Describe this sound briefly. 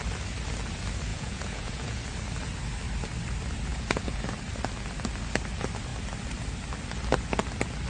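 Steady rain falling on garden foliage, an even hiss with scattered drips, over a low rumble.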